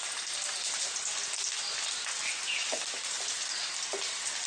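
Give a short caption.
Spice paste frying in hot oil in a metal pot, sizzling with a dense crackle of small pops as it is stirred with a spatula.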